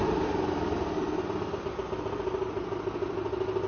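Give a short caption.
Yamaha Ray ZR scooter's single-cylinder engine, breathing through an open aftermarket pod air filter instead of the stock airbox, which gives it a louder intake sound.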